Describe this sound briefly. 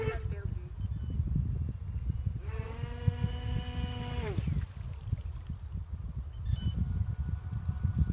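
Electric motor of a radio-controlled mini eco racing boat whining as it runs in bursts.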